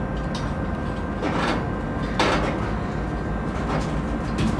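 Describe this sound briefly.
Freight train boxcars rolling slowly past: a steady low rumble of steel wheels on rail.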